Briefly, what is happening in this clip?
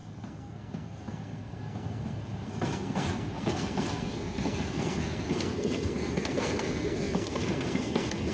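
Freight train hauled by a VL11 electric locomotive passing close by: a steady rumble of wagon wheels clattering over the rail joints.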